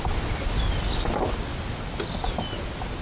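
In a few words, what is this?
bird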